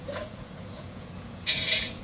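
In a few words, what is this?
rooster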